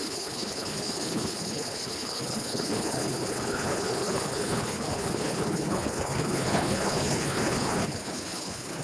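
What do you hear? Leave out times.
Live-steam Gauge 1 model of a Southern Pacific F-4 2-10-2 locomotive running on track: a steady hiss of steam with the rumble of its wheels on the rails.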